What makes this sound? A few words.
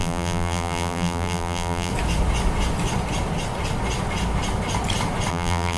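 ticking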